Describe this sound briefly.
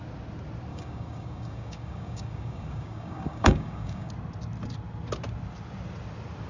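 Steady low hum inside a car's cabin.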